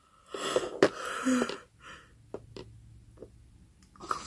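A woman yawning twice. The first is a long breathy yawn with a short voiced note. After a few faint clicks, a second yawn near the end finishes in a voice sliding down in pitch.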